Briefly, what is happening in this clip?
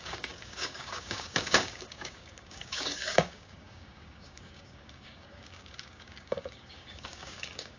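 Dishes and cutlery being handled: scattered clinks and knocks, a few with a short ring.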